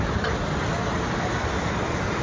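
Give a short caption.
Steady highway traffic noise: cars and tractor-trailers passing on a multi-lane turnpike.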